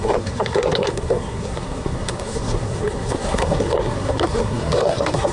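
Scattered knocks, clicks and light rattles of the car's plastic interior trim panels being handled and fitted back into place.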